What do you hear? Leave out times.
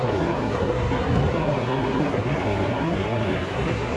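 Fast-flowing mountain creek rushing over rocks and small cascades.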